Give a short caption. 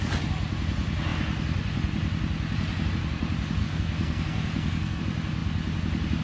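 Steady low mechanical hum, like a motor running, under an even hiss.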